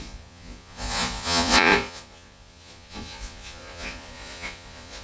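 Chef's knife cutting through a head of cabbage onto a wooden cutting board, ending in one sharp knock of the blade on the board about one and a half seconds in, then only faint light taps.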